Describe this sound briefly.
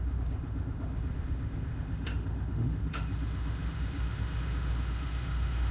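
A machine running steadily with a low hum.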